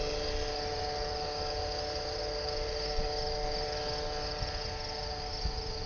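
Steady insect chorus of crickets, a high wavering trill, over a distant steady multi-tone drone from the motor of the radio-controlled powered hang glider model in flight.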